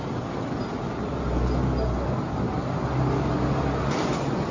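Diesel engine of a full-size coach bus running as it manoeuvres at low speed, a steady low drone that grows a little louder about one and a half seconds in.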